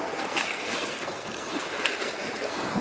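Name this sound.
waves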